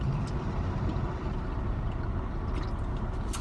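Steady low rumble of vehicles, heard from inside a car cabin, with a sharp click near the end.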